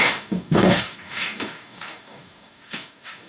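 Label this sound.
drill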